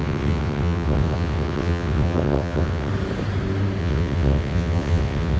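Heavy vehicle engine idling steadily, a constant low hum that holds one pitch throughout.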